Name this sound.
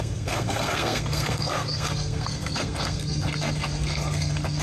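knocks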